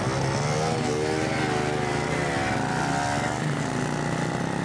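Several small motorcycle and moped engines revving as the riders pull away together, their overlapping notes rising and falling with the throttle.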